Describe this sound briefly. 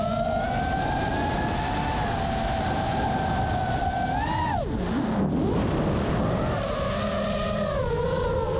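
FPV drone's brushless motors and propellers whining, the pitch drifting up and down with the throttle over a steady rush of wind.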